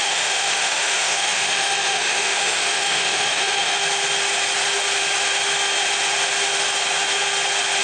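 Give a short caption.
High-frequency spindle of a MillStep PA1050 CNC engraving machine running a 60° engraving cutter through a plastic sheet, engraving lettering at high feed. A steady whine with a few held tones under a loud, even hiss.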